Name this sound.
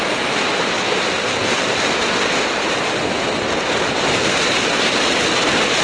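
wind noise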